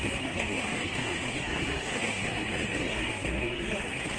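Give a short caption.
Passenger train running through at speed.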